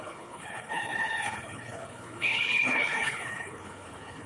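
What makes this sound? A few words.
cat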